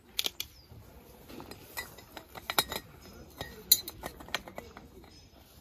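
Irregular clinks and knocks of small hard objects being handled, such as dishes and utensils set down and moved about, the sharpest about four seconds in.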